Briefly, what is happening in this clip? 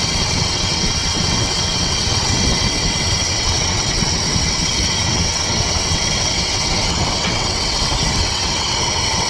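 Crawler dozer running, a steady high-pitched whine over a dense low engine rumble.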